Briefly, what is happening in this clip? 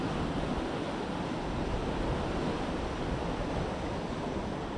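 Sea waves washing steadily on the shore, with wind buffeting the microphone.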